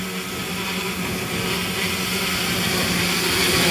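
Homemade tricopter's three electric motors and propellers whirring steadily in low hover flight, growing louder as it comes closer, loudest near the end.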